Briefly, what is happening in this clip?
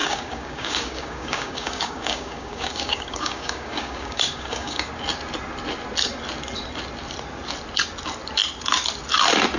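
Crispy fried instant-noodle strips being bitten and chewed close to the microphone.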